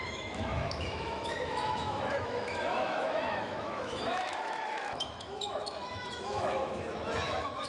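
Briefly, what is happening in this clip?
Basketball game in a large gym: a ball dribbling and bouncing on the hardwood under players' and spectators' voices.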